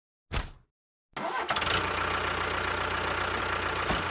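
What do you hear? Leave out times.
A short burst.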